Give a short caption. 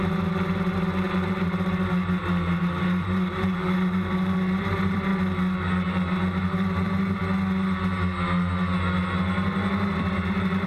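Small two-stroke gasoline engine of a 1/5-scale off-road RC car running close up, held at a steady high speed with its pitch wavering only slightly.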